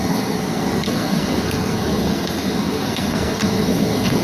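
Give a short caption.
The indoor air handler of a running heat pump system gives a steady hum of airflow. Over it come a few short bursts of a cordless driver and sheet-metal clatter as an access panel is unscrewed and pulled off.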